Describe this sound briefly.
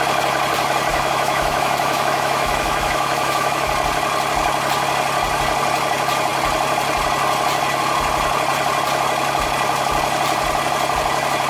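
Cummins turbodiesel in a third-generation Dodge Ram, newly fitted with compound turbochargers and fresh Amsoil oil, idling steadily just after its first startup. The idle is even and really quiet.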